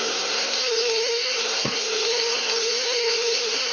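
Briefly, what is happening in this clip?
Benchtop planer-thicknesser running and face-planing oak, its motor whine sagging in pitch a few times as the cutter block takes load on each pass.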